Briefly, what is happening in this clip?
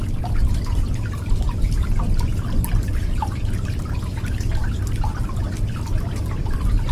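Shallow stream trickling and babbling over a pebble bed close to the microphone: a steady flow with many small plinks and splashes.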